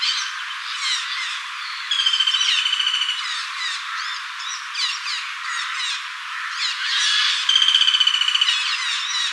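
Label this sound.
woodpecker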